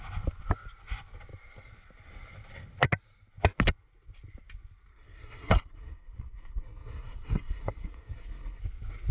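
Crack climbing on sandstone heard from a body-mounted camera: scuffs of hands and shoes on the rock and sharp metal clinks of the gear rack on the harness, three close together about three to four seconds in and another near six seconds. A steady low rumble of wind on the microphone runs underneath.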